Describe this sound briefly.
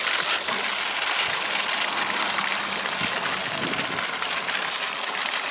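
Mineral spring water pouring from the spouts of a rusted standpipe under its own pressure, with no pump, and splashing onto the rocks and shallow pool below: a steady hiss.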